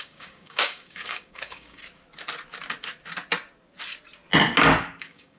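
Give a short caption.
Tools and packaging being handled on a workbench: a run of light clicks, clinks and rustles.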